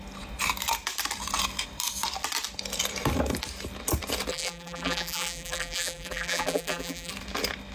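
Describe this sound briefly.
Hard clear ice being bitten and chewed up close.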